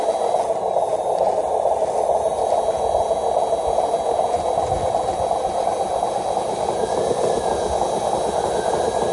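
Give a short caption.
A small motor running steadily with a fast, even buzzing whirr.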